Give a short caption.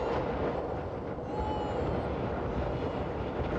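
Strong wind blowing steadily across open desert ground: a dense, even rush with a deep low rumble.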